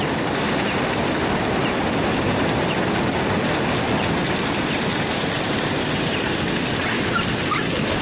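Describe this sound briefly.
Steady rushing of water.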